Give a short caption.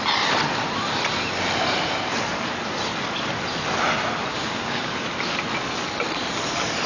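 Steady outdoor background hiss with faint, distant voices calling out a few times.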